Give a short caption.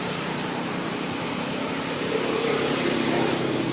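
Steady outdoor background noise of distant road traffic.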